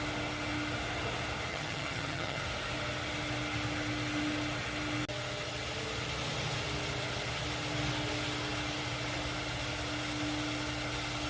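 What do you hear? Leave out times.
Large CNC router running: a steady hum under a constant rushing machine noise.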